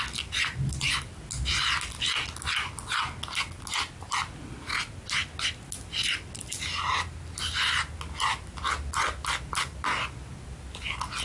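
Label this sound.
slime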